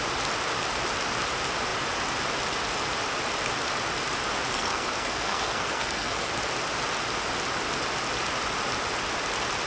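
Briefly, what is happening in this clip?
Steady rain falling, an even unbroken hiss of drops with no let-up.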